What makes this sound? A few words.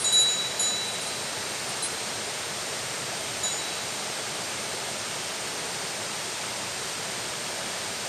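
stream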